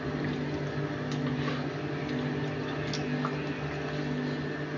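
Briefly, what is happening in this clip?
Hands squishing and rubbing a wet spice marinade into raw chicken drumsticks in a ceramic dish, with small wet clicks over a steady low hum.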